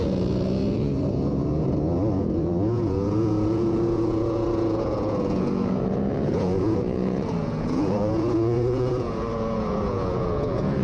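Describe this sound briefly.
Honda ATC250R three-wheeler's two-stroke single-cylinder engine at race pace, heard close up from the machine itself. The revs climb and drop over and over as the rider throttles, shifts and backs off through the track.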